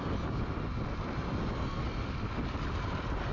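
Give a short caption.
Electric dirt bike ridden fast along a dirt trail.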